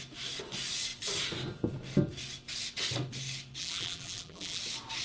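A strip of 400-grit sandpaper, wet with WD-40, rubbing back and forth around a steel crankshaft journal of a Ford 351M engine as the journal is polished by hand. The sanding comes in quick, even strokes, two or three a second.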